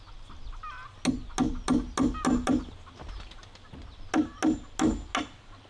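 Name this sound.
hammer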